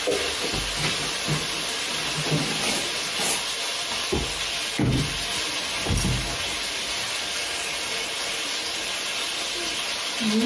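Shrimp frying in a pot on a gas stove with a steady sizzle, under scattered knocks of pots and utensils, the loudest about five seconds in. A brief voice sounds near the end.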